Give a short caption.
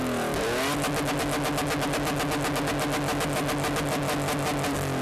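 Toyota Fortuner engine with headers and an open exhaust cutout, heard close at the tailpipe. It idles.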